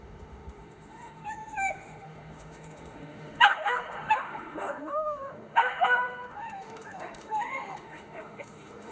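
Small dogs barking and yipping with some whining, the loudest sharp barks coming about four and six seconds in.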